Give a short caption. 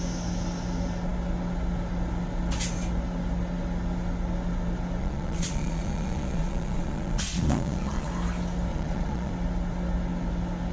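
Interior rumble of a Long Island Rail Road M7 electric multiple-unit car in motion, with a steady electrical hum. It is heard from inside the car's small restroom. There are a few sharp clicks and several hissing swells.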